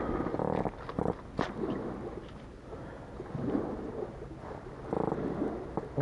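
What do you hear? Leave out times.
Hands working fishing line and small terminal tackle close to the microphone: scattered small clicks and rustles.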